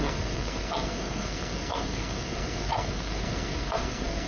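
A sharp metal click right at the start as a hand handles a steel part on a bench vise. Then a clock ticks faintly, about once a second.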